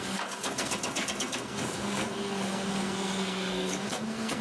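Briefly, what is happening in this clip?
Heil 5000 rear-loader garbage truck collecting: trash cans bang and clatter against the hopper as they are dumped.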